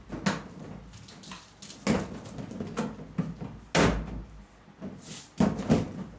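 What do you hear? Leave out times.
Hard plastic panels of a five-tier plastic cabinet knocked and snapped into place by hand: an irregular string of sharp knocks and clacks.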